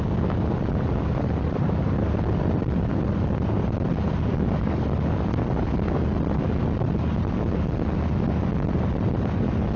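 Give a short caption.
Wind buffeting a handheld phone's microphone on a moving motorcycle, a loud, steady rush, with the motorcycle's engine running at a constant road speed underneath.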